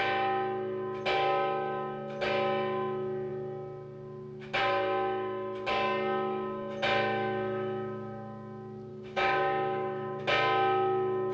Sound effects > Other
Greek Orthodox Church bell 7am call to morning service
Recorded 20 meters away from Our Lady Evangelistria of Tinos belfry. The hammer action can be heard before each strike. Recorded using the Zoom H2essential recorder.
mass, religious, Greek, religion, call, church, Orthodox, bells, prayer